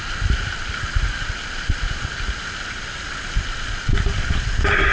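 Outdoor pond ambience: a steady watery hiss, with wind buffeting the microphone in low thumps. A louder noisy burst comes in near the end.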